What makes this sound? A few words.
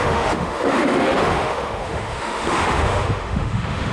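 lake waves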